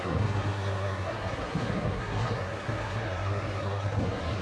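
Heavy diesel engine idling with a steady low drone and no revving.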